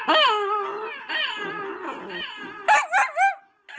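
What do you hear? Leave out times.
A young dog howls and whines into a microphone.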